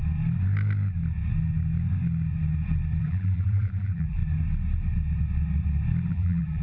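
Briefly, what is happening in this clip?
CFMOTO ZForce 550 side-by-side's single-cylinder engine running steadily under way, heard from the open cab as a continuous low drone.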